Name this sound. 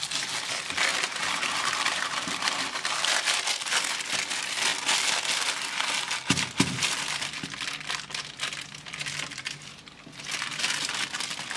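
baking paper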